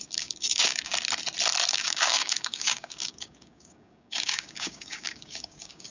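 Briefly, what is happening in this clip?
Foil wrapper of a 1992 O-Pee-Chee Premier baseball card pack being torn open by hand.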